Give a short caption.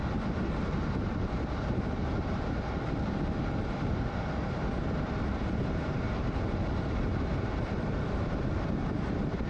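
Adventure motorcycle engine running at a steady pace while riding, mixed with heavy, even wind noise on the microphone.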